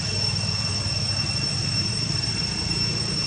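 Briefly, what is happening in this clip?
Steady, high-pitched drone of insects held on one pitch, over a constant low rumble.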